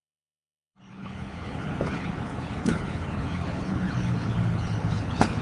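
Silent for about a second, then steady open-air skatepark background noise with a low rumble, broken by a few sharp clacks of scooters on concrete, the loudest near the end.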